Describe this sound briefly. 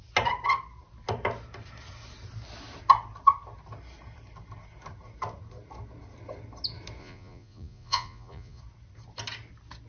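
Screwdriver turning out the screws of a Steinway piano's brass pedal plate: scattered small clicks of the blade and metal screws, with short scrapes as the screws turn, in a few busier bursts.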